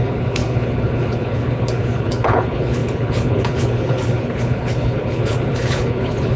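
Soft, faint strokes of a silicone pastry brush spreading milk over a sheet of puff pastry, over a steady low hum. One short, louder sound stands out about two seconds in.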